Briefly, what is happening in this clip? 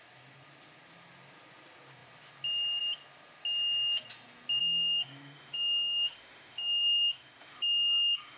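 Caltrain ticket vending machine beeping.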